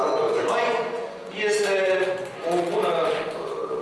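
Speech only: a man talking, with short pauses between phrases.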